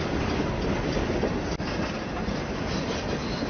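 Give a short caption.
Freight train of tank cars rolling past close by: a steady noise of steel wheels on the rails, broken by a couple of abrupt cuts.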